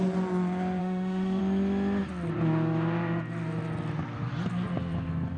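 A car's engine pulling away at a steady note, dropping in pitch a little over one and a half seconds in and holding there.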